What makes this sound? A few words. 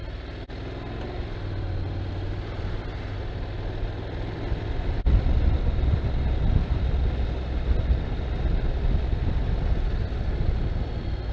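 motorcycle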